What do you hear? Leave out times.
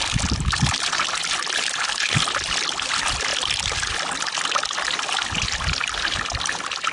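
Water pouring steadily from a pipe spout and splashing into a metal bowl and a brass basin as grain is rinsed under the stream.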